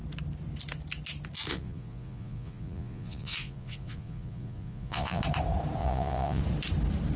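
Sharp plastic clicks and taps of cosmetics being handled: a black mascara-type tube being twisted and capped, then a heated eyelash curler. Several clicks come in the first two seconds and one more halfway. Another run of clicks starts about five seconds in, with a faint buzz lasting over a second.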